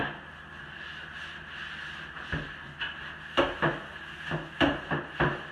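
Long-handled scrub brush scraping and knocking against a shower wall in short, irregular strokes: two at the start, one near the middle, then a quicker run toward the end. A steady hum sounds underneath.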